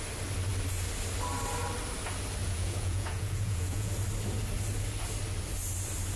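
Steady low rumble and hiss of an Indian Railways general second-class coach on the move, with a few faint clicks.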